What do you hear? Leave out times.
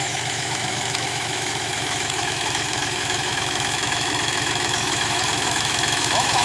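A small farm tractor's engine running steadily at low speed with an even, rapid firing pulse, growing gradually louder as the tractor approaches.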